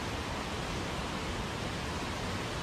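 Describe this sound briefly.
Rushing water of a mountain stream, a steady hiss with no pauses.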